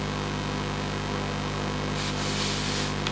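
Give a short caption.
Steady low electrical hum throughout.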